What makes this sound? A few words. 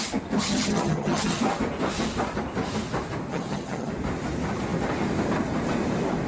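steam train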